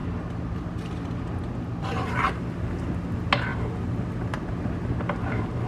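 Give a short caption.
Kitchen cooking sounds: scattered clinks and knocks of utensils and dishes with some liquid sounds, over a steady low hum.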